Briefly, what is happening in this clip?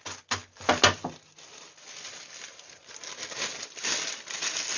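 Chopped onions sizzling in a frying pan, with plastic-bag crinkling.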